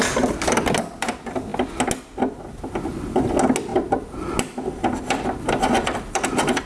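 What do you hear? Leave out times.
Irregular metal clicking and rattling of a TV wall mount's bracket and its screws as they are started by hand into the back of a TV, with small taps and scrapes throughout.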